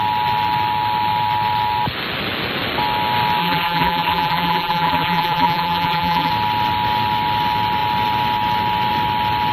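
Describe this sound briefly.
Emergency Alert System attention signal for a required monthly test.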